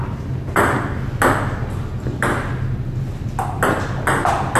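Table tennis rally: the celluloid-type ping-pong ball clicking sharply off paddles and the table, about eight hits at uneven spacing, each with a short ringing tail.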